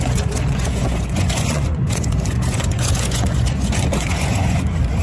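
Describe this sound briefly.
Paper food wrapping and a cardboard takeout box crinkling and rustling as a sandwich is unwrapped by hand.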